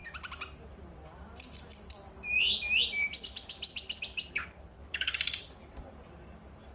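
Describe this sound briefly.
Brown-chested jungle flycatcher (sikatan rimba dada coklat) singing in separate bursts, about seven in all.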